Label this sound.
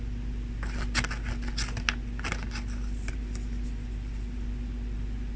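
book pages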